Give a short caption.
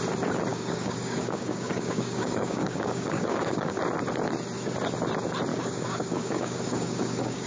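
Motorboat engine running steadily under way while towing, with the rushing wash of its wake and gusts of wind buffeting the microphone.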